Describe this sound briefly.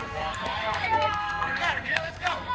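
Several voices shouting and chattering, high-pitched like children calling out from the bench.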